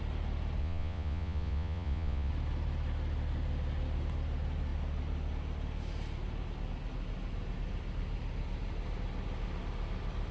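Diesel truck engine idling: a steady, low, even hum.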